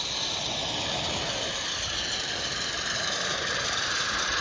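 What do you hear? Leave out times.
Live-steam garden-scale train running on its raised track: the metal wheels roll and rattle over the rails. The sound swells and fades several times as the train passes.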